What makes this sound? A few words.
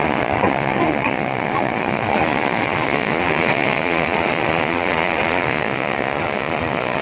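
ocean waves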